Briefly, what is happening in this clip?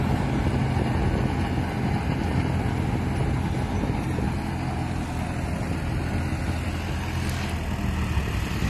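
John Deere 5050D tractor's three-cylinder diesel engine running steadily under load while driving a rotavator through dry soil.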